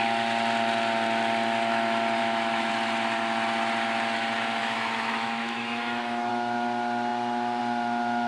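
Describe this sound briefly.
Tea harvester's small engine running at high, steady speed.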